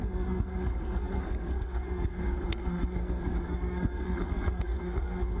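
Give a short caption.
Wind noise on a GoPro's microphone during a bicycle ride, with a steady low hum and scattered small clicks and knocks from the moving bike.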